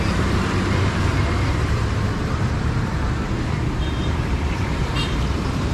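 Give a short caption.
Roadside traffic: motorcycles, tricycles and cars running along the road, with a steady engine rumble.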